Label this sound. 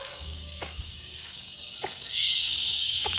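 insects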